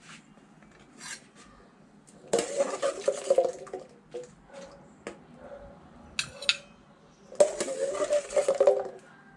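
A metal slotted spoon scraping and clattering against the inside of an aluminium cooking pot as boiled jackfruit seeds are scooped out. It comes in two rattling spells with the pot ringing, and a few single clinks between them.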